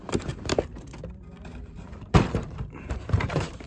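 Hot Wheels blister-pack cards, cardboard backs with plastic bubbles, being flipped and knocked against each other in a display box: a run of sharp clacks and plastic crinkles, the loudest a little over two seconds in.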